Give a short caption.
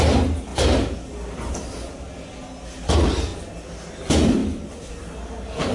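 150 lb heavy punching bags being struck hard.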